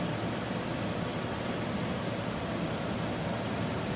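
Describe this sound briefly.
Blower door fan (Model 3, 110 V, Ring A fitted) running steadily with a constant airy rush. It is depressurizing the house to about 54 pascals during the test.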